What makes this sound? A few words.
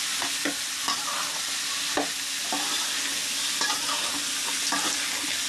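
frying pan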